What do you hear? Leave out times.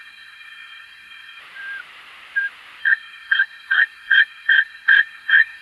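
Turkey yelping: a single drawn-out note.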